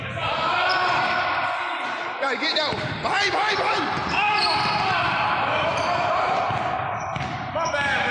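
A basketball bouncing on a hardwood gym floor during a full-court pickup game, with players' voices over it.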